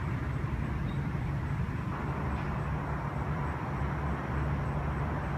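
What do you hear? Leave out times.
Steady low rumble of outdoor road traffic noise.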